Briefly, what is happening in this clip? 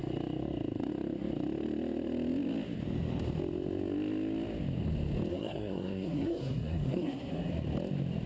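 KTM 350 four-stroke single-cylinder dirt bike engine revving hard, its pitch climbing and dropping over and over as the rider opens and chops the throttle through the turns.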